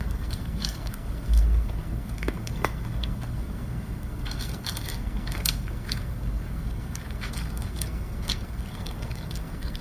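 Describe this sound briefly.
Cat chewing dry kibble: a scatter of faint, crisp crunches and clicks as it bites and chews.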